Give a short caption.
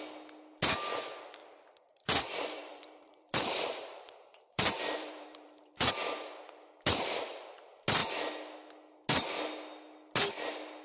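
Glock 20 Gen 4 pistol firing 10 mm Auto rounds in slow aimed fire.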